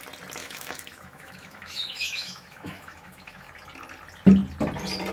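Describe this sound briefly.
Water being poured from a container onto a bed of sand and soaking in.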